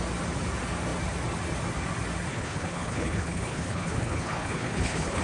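Doosan NHP5000 horizontal machining center running: a steady machine hum with a low drone as the spindle head moves. Near the end a hiss builds and there is a sharp clack as a panel inside the enclosure slides open.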